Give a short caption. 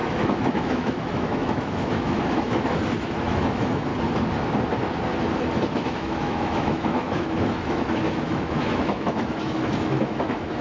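Running sound of a JR Kyushu 415 series 500-subseries electric multiple unit, heard from inside the passenger car: a steady drone of motors and wheels on the rails.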